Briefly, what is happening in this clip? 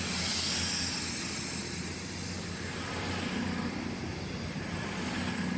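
CrossCountry Voyager diesel multiple unit pulling out: its underfloor diesel engines throttle up.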